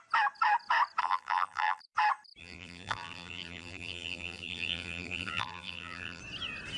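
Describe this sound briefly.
Domestic turkey toms gobbling in long, fast rattling runs.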